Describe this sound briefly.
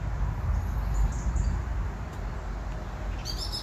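Garden birds chirping in short, scattered bursts over a steady low outdoor rumble.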